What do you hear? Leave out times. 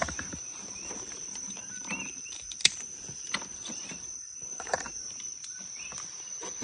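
A steady high trill of night insects in the background, with scattered sharp clicks and rustles from handling a dragon fruit and pruning shears.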